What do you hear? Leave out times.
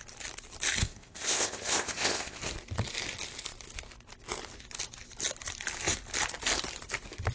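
Trading-card pack wrappers crinkling loudly in repeated bursts as they are torn open and handled.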